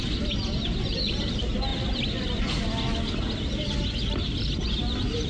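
A brood of baby chicks peeping nonstop, many short high peeps overlapping, over a low steady rumble.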